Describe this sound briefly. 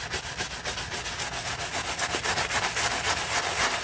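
A stiff natural-bristle scrubbing brush scrubs the soapy canvas upper of a Dior sneaker.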